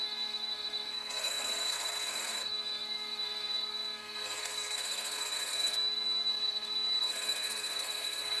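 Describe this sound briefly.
Milling machine spindle running with a steady hum and high whine as a twist drill bores through a grade 8 bolt.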